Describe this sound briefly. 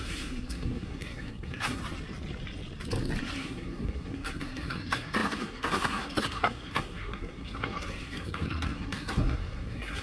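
Mountain bike riding down a leaf-covered dirt trail, heard through a camera mounted on the bike: a steady rumble of tyres and frame vibration with frequent sharp knocks and rattles as it hits bumps.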